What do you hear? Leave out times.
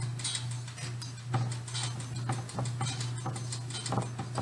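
Irregular light taps and clicks of a small handheld tool dabbing and pressing on a chalk paste transfer over a wooden pallet board, with a steady low hum underneath.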